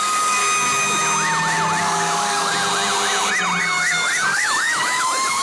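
Fire engine sirens: a slow wail and a fast yelp sounding together, the yelp starting about a second in, with a second wail slowly rising over it.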